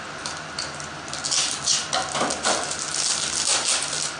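Foil wrapper of a Star Wars Masterwork trading card pack being opened by hand, crinkling in irregular bursts from about one and a half seconds in.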